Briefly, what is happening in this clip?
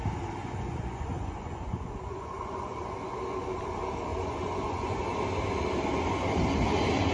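NSB Class 69 electric multiple unit running along the platform and fading as it draws away, with wheel and rail noise.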